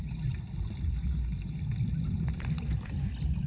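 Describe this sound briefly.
Underwater cutting torch burning through steel, heard through the water.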